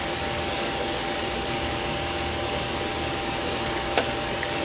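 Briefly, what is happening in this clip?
Steady whir of a fan with a constant hum running underneath.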